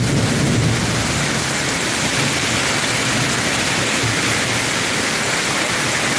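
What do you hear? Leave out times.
Torrential rain pouring on a road and pavement in a dense, even hiss. Low rumbles swell up briefly a few times.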